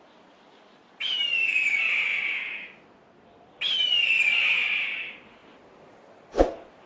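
A bird of prey screaming twice, each a harsh, downward-sliding call about a second and a half long. A single sharp knock and then a quick click follow near the end.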